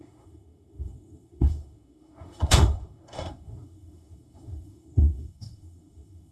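Handling noise: four knocks and clunks of objects being moved or set down, the loudest a sharp knock about two seconds in.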